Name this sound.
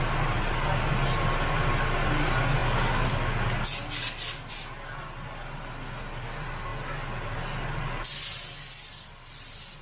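airbrush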